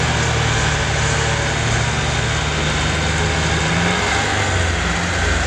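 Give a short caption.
Land Rover Defender 90's Tdi turbodiesel engine running steadily off-road.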